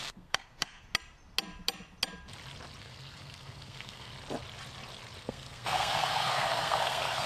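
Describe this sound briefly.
Hot oil sizzling steadily around whole fish frying in a wide pan, in two long stretches.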